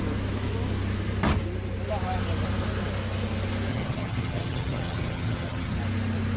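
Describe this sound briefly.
A car engine idling steadily.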